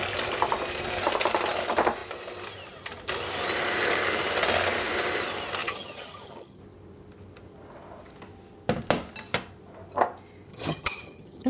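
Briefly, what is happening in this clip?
Handheld electric mixer running in a glass bowl, beating eggs into creamed butter and sugar.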